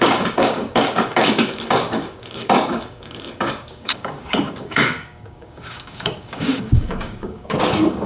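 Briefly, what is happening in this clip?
Knocks, clicks and rubbing from a SawStop Jobsite table saw and its folding wheeled stand being lifted out of the box, screwed together and adjusted.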